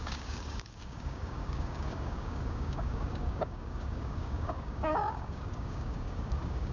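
Domestic hens clucking: a few short soft clucks, then one louder hen call about four and a half seconds in, over a steady low rumble.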